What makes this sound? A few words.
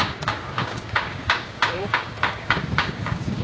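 gull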